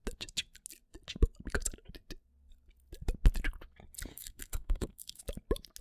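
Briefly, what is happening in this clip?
Fidget cube fiddled close to the microphone: rapid, irregular clicks from its buttons and switches.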